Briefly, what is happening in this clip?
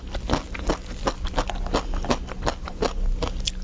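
Close-miked eating of roast chicken: biting into and chewing the meat and skin, with a constant run of small sharp crunching clicks. A steady low hum runs underneath.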